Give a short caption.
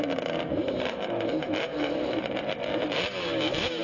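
ATV engine heard from on board the quad while it is ridden across sand.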